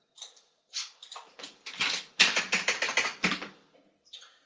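Typing on a computer keyboard: a quick run of keystrokes that is densest a little past halfway, with one more stroke near the end.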